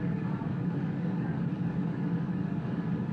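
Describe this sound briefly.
Strong wind blowing across open snow, a steady low rumble that hardly rises or falls.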